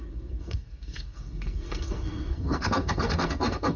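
A coin scratching the coating off a scratch card: faint scraping at first, then quick rasping strokes, several a second, from about three seconds in.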